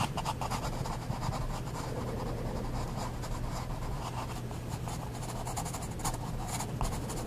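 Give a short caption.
9B graphite pencil scratching across sketchbook paper in short, irregular strokes with brief pauses between them, over a faint steady low hum.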